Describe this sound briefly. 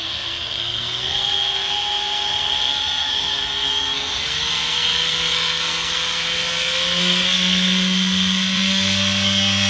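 Small brushless motor spinning up a three-blade propeller fitted with a 3D-printed guard ring on its blade tips.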